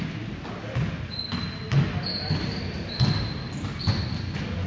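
A basketball bouncing on a hardwood gym floor during play, irregular knocks with two louder ones around two and three seconds in, mixed with short high squeaks of sneakers on the court.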